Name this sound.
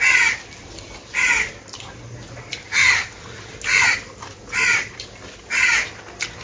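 crow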